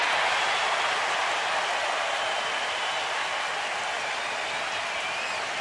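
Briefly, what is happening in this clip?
A ballpark crowd cheering and applauding a home-team double play, slowly dying down.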